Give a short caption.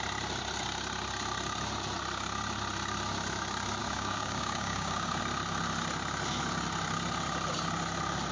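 Swaraj 855 FE tractor's three-cylinder diesel engine running steadily under load as it pulls a gear-drive rotavator.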